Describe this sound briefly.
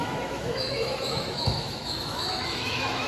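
Volleyball being struck during a rally in a large, echoing gym.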